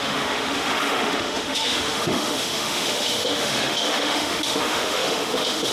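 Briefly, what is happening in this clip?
Pad Thai being stir-fried.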